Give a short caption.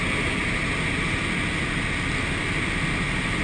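Helicopter cabin noise in cruising flight: the engine and rotors running as a steady drone with a steady high whine over it.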